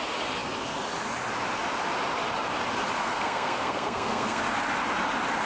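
Road traffic: a car passing on the road, its tyre and engine noise building steadily and peaking about four and a half to five and a half seconds in.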